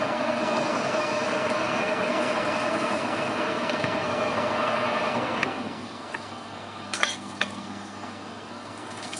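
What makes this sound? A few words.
metal lathe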